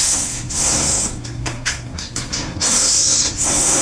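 A person hissing like a snake: four short breathy hisses, with a quick run of sharp clicks between the second and third.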